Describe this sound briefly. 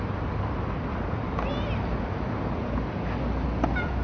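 Tennis rally on a clay court.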